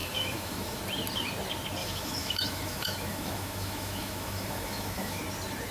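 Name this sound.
bird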